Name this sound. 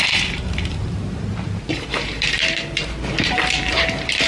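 dough kneading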